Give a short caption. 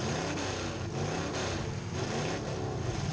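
Demolition derby car's V8 engine running loud inside the stripped cabin, revving up and down again and again.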